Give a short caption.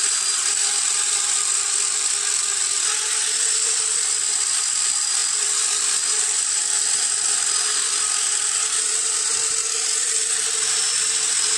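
Angle grinder with a sanding disc running steadily against rusty steel moped parts to strip the rust. It gives a continuous high whine whose pitch wavers a little as the disc is pressed on and moved over the metal.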